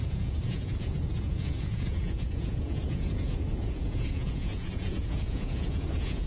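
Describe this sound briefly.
Falcon 9 first stage's nine Merlin engines in flight: a steady, deep rumble with a faint crackle.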